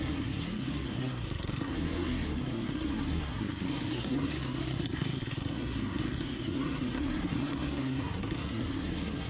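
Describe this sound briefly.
Dirt bike engine running under way off-road, close to the rider's camera, its revs rising and falling.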